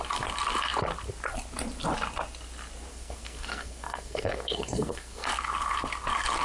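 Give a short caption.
Iced coffee being drunk from a glass mug close to the microphone: sips and swallows, with many short clicks of ice cubes and glass.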